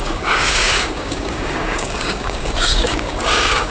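A person breathing audibly in three short breathy puffs over a steady low rumble, with a few faint clicks.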